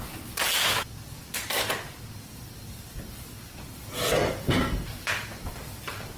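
Someone moving things about a kitchen: a loud rustle about a second in, a couple of clicks, then a sliding sound followed by several sharp knocks as items are put down on the counter.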